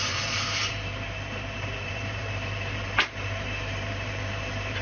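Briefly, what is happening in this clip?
Electric table saw running with a steady motor hum, ripping through wooden boards in four short cuts, with sharp wooden knocks as the boards are handled and set down.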